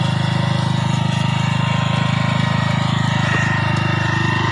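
Walk-behind power tiller's engine running steadily at an even speed, with a fast, regular pulse.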